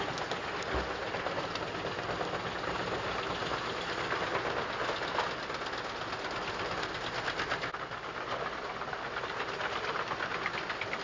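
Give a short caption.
Jenz HEM 593 Cobra truck-mounted wood chipper running under load, its spiked infeed rollers drawing in tree trunks and pine branches while the wood is chipped with a continuous dense crackling clatter over the machine's engine.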